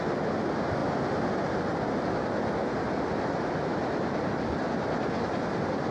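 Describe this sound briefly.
Steam locomotive Kerr Stuart 4185's whistle.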